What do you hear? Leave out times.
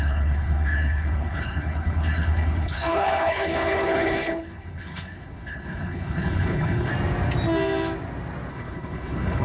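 Caltrain MP36PH-3C diesel locomotive running at the platform.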